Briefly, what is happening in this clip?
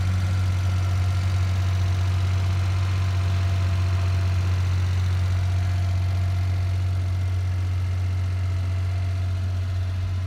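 Suzuki Carry kei truck's three-cylinder engine idling steadily with a low, even hum.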